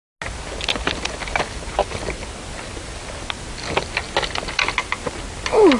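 Irregular light clicks and taps as a landing net and pole are handled and swung in over a seat box, with a netted carp in the net. About five and a half seconds in there is a short falling pitched sound.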